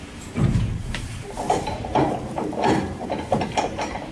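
Irregular knocks and metallic clatter from horse tack and stall fittings as a horse is being saddled in its stall, about half a dozen sharp knocks over a few seconds with a low rumble beneath.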